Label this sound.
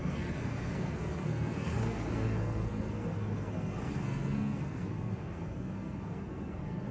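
seal installation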